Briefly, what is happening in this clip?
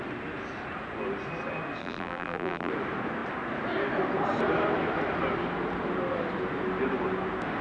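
Indistinct, overlapping talk of several voices, too muddled for words to be made out, over a steady background noise.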